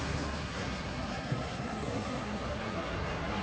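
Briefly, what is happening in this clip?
Airbus A330 jet engines at takeoff thrust as the airliner rolls down the runway and lifts off.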